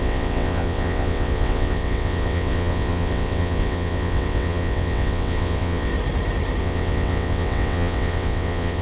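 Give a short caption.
Cab noise of a Sri Lanka Railways Class M2 (EMD G12) diesel-electric locomotive under way: its two-stroke EMD 567 diesel running steadily, with rail noise.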